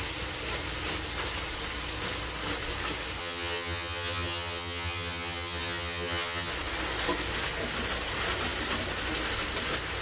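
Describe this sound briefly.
Kitchen tap running steadily into a stainless steel sink, a constant hiss of falling water.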